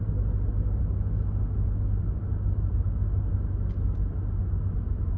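Car driving along a city road, heard from inside the cabin: a steady low rumble of engine and tyre noise.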